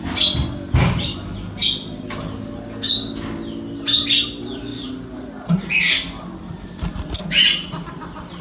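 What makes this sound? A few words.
sunbird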